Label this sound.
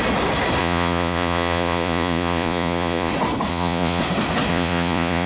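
freight train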